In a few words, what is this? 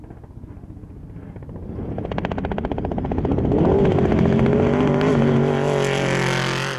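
race truck engine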